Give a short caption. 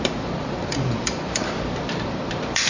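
Distributor cap and its plug-wire ends being pressed and snapped into place.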